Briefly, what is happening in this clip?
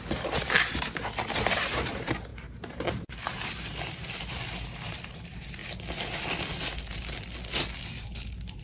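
Cardboard packaging being handled and slid apart, with plastic wrap crinkling and tearing, as a set-top box is unpacked.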